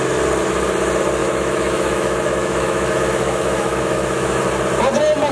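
Diesel engines of two farm tractors running hard under load, chained back to back and pulling against each other in a tug of war. They make a steady, loud note with a low throb repeating about five times a second.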